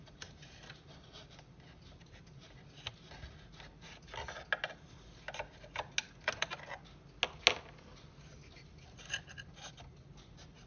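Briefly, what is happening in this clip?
Irregular clicks, taps and light knocks of wooden and metal cuckoo-clock parts being handled and worked loose by hand, with some rubbing between them.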